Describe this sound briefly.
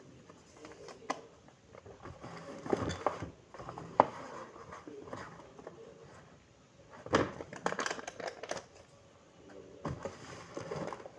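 A hand-lettered paper blind bag being handled and opened: irregular rustling and crinkling of paper, broken by sharp clicks and snaps.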